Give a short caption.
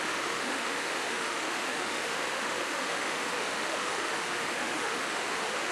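Waterfall.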